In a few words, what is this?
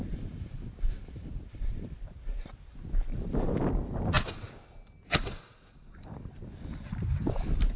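footsteps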